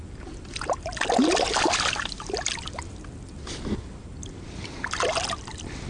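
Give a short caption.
Water splashing and trickling as a keepnet holding crucian carp is lowered and lifted in shallow water.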